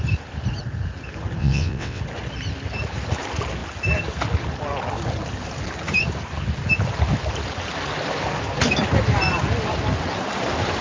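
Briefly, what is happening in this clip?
Wind gusting over the microphone in a low, uneven rumble, with choppy water washing against the shoreline rocks.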